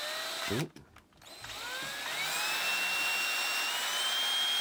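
Cordless drill driving a combined M4 drill-and-tap bit into a clear acrylic part, cutting a thread. The motor runs briefly and stops just under a second in. After a short pause its whine rises in pitch as the trigger is squeezed, then holds steady at speed.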